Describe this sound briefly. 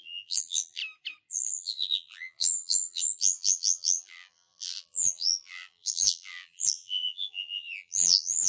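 Hill blue flycatcher (tledekan gunung) singing.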